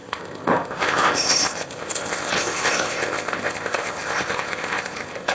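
Chocolate chips pouring from a bag into a measuring cup: a dense, continuous patter of small clinks and rattles. A sharp knock comes just before a second in, and another comes near the end.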